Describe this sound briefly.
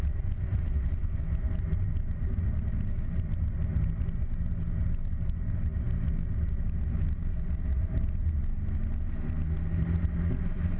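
Car engine and road rumble while driving, a steady low drone whose engine note rises and falls a few times as the car speeds up and eases off.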